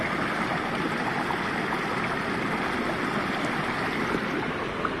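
River water running steadily over rocks, a continuous rushing of shallow white water.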